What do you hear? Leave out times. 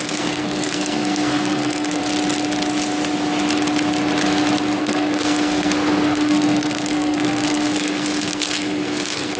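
Clear plastic wrapping on a new diesel engine rustling and crinkling as it is handled, over a steady machine hum.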